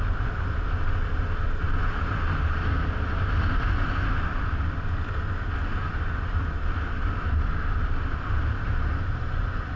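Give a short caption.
Motorcycle riding along a gravel track, heard from a camera mounted on the moving bike: a steady engine drone under heavy wind rumble on the microphone.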